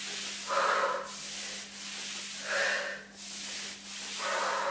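Cloth towels sliding under bare feet across a wooden floor, three rubbing swishes about two seconds apart as the feet are dragged in and out.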